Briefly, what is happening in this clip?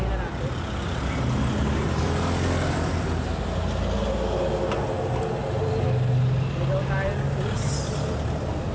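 Street traffic of cars and motorcycles passing close by, heard from a moving bicycle, over a heavy, steady low rumble.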